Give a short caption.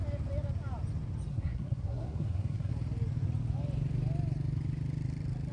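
Steady low rumble of motorbike and car traffic on a nearby road, with faint voices in the background.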